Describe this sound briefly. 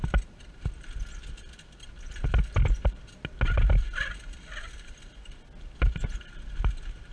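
Mountain bike riding fast along a leaf-covered dirt singletrack.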